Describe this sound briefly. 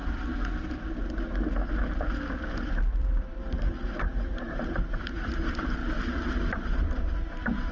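Strong wind buffeting the microphone aboard a sailing yacht heeled over in rough water, with the rush of waves and spray along the hull and scattered sharp ticks and knocks.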